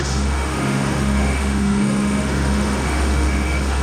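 Steady, loud low rumble with a constant droning hum from an idling engine.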